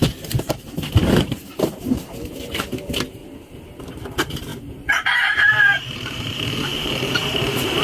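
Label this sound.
rooster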